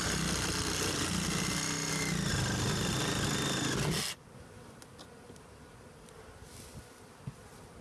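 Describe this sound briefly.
Cordless reciprocating saw cutting through wooden house siding in two runs.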